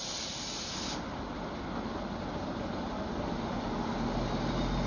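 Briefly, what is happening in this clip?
A Network Rail Multi-Purpose Vehicle on a railhead treatment run approaching and passing.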